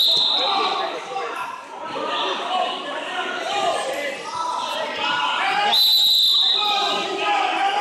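A referee's whistle blown twice, each blast about a second long, the first right at the start and the second about five and a half seconds in, over crowd chatter.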